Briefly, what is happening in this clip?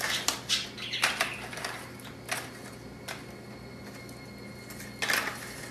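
Soda crackers being laid one by one onto a metal cookie tray: faint, irregular light taps and clicks, with bouts of rustling from the cracker sleeve, over a low steady hum.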